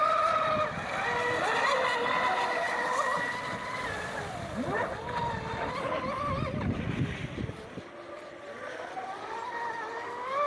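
Two Fine Design Marine Snack Attack catamarans, large radio-controlled boats on 12S electric power, racing with a steady motor whine. The pitch falls sharply as one passes close by about five or five and a half seconds in, and it rises again near the end.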